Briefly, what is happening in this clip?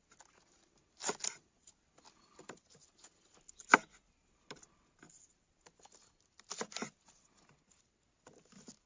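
Irregular knocks, taps and clatters of objects being handled and set down.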